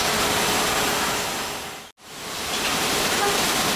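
Steady background hiss of room and microphone noise that fades down to a brief total silence about halfway through, then fades back up: the join of an edit between two recordings.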